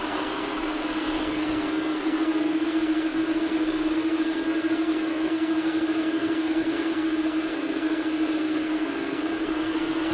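Electric cooling fans for the race car's battery radiator running steadily with the car switched on and standing still: an even rush of air under a steady hum. The fans are wired to run permanently rather than on a thermostat.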